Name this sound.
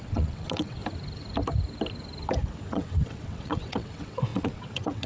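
boat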